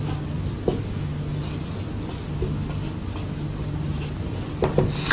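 Marker pen writing on a whiteboard: many short strokes as letters are written one after another.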